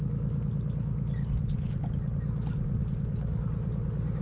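Steady low engine rumble with a fast, even pulsing, unchanging throughout, with a few faint clicks over it.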